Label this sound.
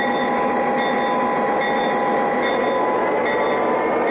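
model train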